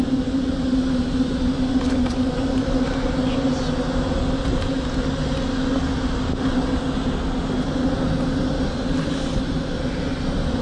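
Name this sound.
engine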